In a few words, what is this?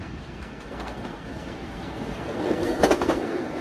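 passenger train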